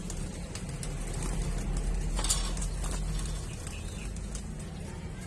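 Ring-necked dove feeding a zebra dove chick by regurgitation: wings flapping and feathers rustling as the birds jostle over the nest, with one sharper flap or knock about two seconds in.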